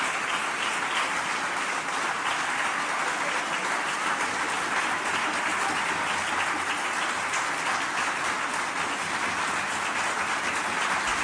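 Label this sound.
audience applause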